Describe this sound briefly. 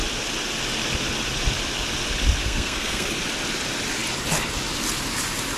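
Steady rush of flowing water in an irrigation channel, with scattered low thumps.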